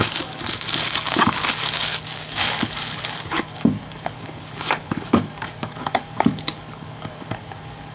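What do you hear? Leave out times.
Plastic shrink-wrap being torn and crinkled off a sealed box of baseball cards.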